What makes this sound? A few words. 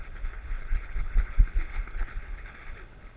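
dog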